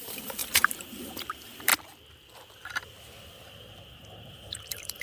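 Water sloshing and splashing as someone moves through shallow water, with a few sharp knocks about a half and one and a half seconds in, over a steady high-pitched drone.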